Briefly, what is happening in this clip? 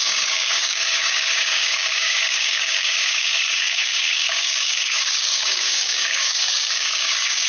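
Whole peeled hard-boiled eggs sizzling steadily in hot oil in a nonstick pan, with a wooden spatula now and then scraping as it turns them.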